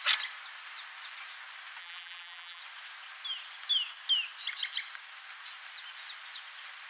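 Wild birds calling in the bush: short high chirps, with one bird giving a run of three quick falling notes about half a second apart near the middle. A single sharp click comes just after the start.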